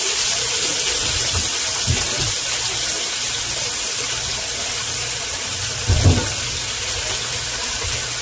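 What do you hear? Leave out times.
Chicken breast pieces sizzling in hot oil on an Aroma electric grill pan, a steady hiss, with a few soft knocks as more pieces are laid on the ribbed plate.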